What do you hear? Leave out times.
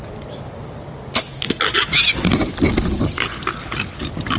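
A bow shot.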